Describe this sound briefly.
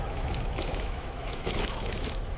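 Wind rushing over the microphone and tyre rumble from a road bike coasting fast down a long descent, with scattered clicks and rattles from the road surface.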